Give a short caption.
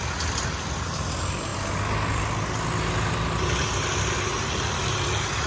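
Diesel engines of several farm tractors, a John Deere and Swaraj 855s, running loud and steady as they drive across the field.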